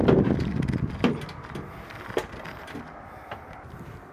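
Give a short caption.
Scattered knocks and clanks on a CH-53 helicopter's metal cabin and door over a low rumble.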